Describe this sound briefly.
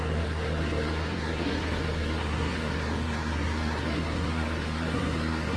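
Ventrac 4500Z's Kubota gas engine running steadily while the Tough Cut deck mows tall grass and brush.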